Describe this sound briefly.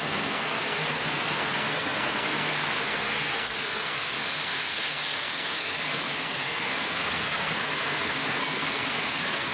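Several model trains running at once on a multi-level layout: a steady whirring hiss of small wheels on the rails and the locomotive motors.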